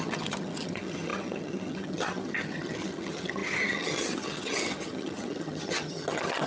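Soft mouth and handling noises of a slice of frozen pizza being bitten and chewed over a steady low room hum, with a brief louder cluster of sharp noises about six seconds in.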